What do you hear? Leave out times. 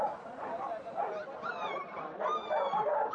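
Caged puppies whimpering and yelping.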